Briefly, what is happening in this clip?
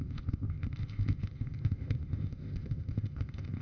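Mountain bike riding fast down a dirt and gravel trail, heard from a camera mounted on the bike: steady wind rumble and tyre noise on the loose surface, with frequent small rattles and clatters from the bike.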